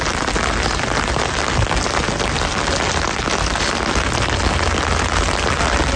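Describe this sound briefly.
Steady rain falling and pattering on hard surfaces, dense with small drop ticks.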